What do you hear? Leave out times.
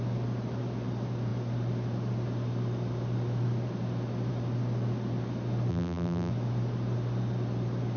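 A steady low hum with a haze of hiss over it, unchanging throughout: background room noise, such as an appliance or fan.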